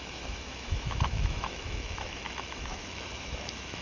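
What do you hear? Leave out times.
Brown bear grazing, with faint irregular crunching and ripping as it crops and chews meadow grass.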